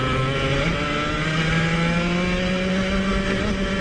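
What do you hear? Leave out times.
Club100 TKM 115cc two-stroke kart engine running hard on track.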